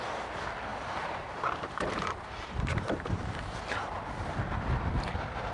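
Steady outdoor background noise, with two light knocks about one and a half and two and a half seconds in and an uneven low rumble through the second half.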